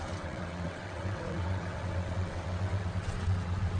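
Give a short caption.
Steady low mechanical hum under a haze of background noise.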